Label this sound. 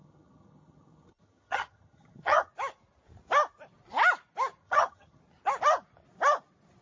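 dog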